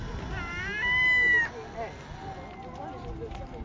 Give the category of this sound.
Soundscapes > Urban